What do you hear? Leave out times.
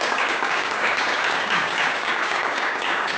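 Audience applauding.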